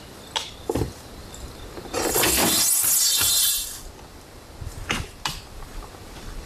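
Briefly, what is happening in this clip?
Hard-shell rooftop tent and camping gear being handled during setup: scattered clicks and knocks.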